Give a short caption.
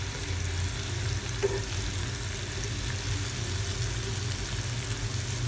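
Sliced shallots and chopped spinach stems sizzling in oil in a non-stick frying pan, stirred with a wooden spatula that knocks and scrapes against the pan now and then.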